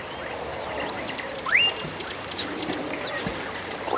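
Birds calling: one bird repeats a clear whistle that rises and then holds its pitch, about every two seconds, while others add faint short high chirps.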